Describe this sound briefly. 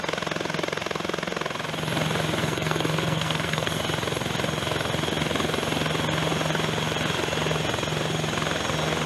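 Leonardo AW149 twin-engine helicopter flying low.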